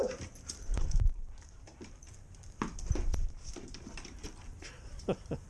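A dog barking briefly at the start, then scattered light taps and two low thumps as the dogs play with tennis balls on the lawn and patio.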